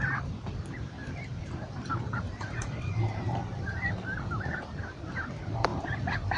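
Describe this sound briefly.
A flock of white domestic ducks quacking, many short calls overlapping in bursts.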